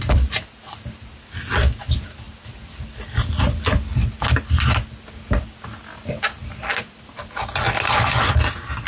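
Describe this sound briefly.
Handling of a foil-sealed aluminium ready-meal tray on a wooden table: scattered knocks and clatters.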